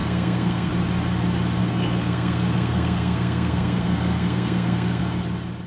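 A steady low hum with a faint hiss under it, fading away near the end.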